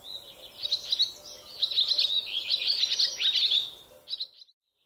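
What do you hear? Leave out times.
Small birds chirping in quick clusters of high twittering notes.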